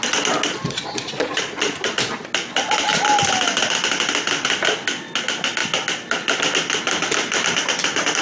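Wooden toddler push walker wagon rolling over a hardwood floor, a fast, even run of clicks and rattles at about seven a second. A baby's short vocal sound about two and a half seconds in.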